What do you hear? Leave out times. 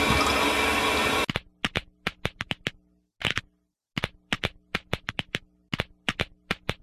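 A low rumble fading away.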